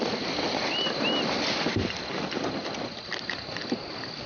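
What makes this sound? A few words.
kayak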